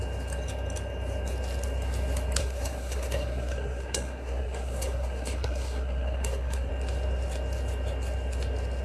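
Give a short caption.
Utility knife blade cutting the stiff spines off a golden barrel cactus (Echinocactus grusonii): a run of small, irregular clicks and snaps. A steady low hum runs underneath.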